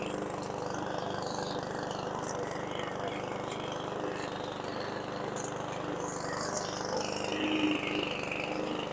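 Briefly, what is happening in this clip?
PowerSmart 144 cc single-cylinder lawn mower engine running steadily at a constant speed, its carburetor freshly cleaned of contaminated fuel.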